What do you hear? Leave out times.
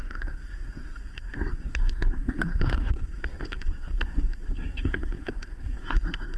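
Wind buffeting a body-mounted camera's microphone while skiing through powder snow, with many sharp clicks and knocks from the camera mount and gear.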